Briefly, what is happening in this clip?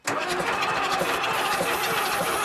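Case 1896 tractor's diesel engine being cranked over by its electric starter on jump boxes, without catching.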